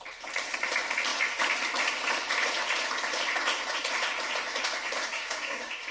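Small audience applauding. The clapping builds within the first second, holds steady, and dies away at the very end.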